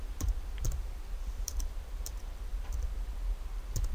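Computer keyboard and mouse clicks, irregular and scattered, with a quick run of several clicks near the end, over a steady low hum.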